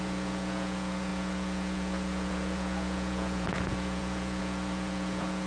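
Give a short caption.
Steady electrical mains hum, with a few faint clicks and knocks.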